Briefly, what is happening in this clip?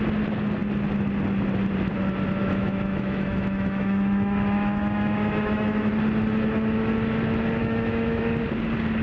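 Motorcycle engine running steadily at highway cruising speed over wind rush.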